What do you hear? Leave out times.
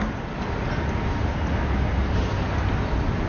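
Steady rumble and hiss inside the cabin of a Bombardier CRJ-1000 regional jet.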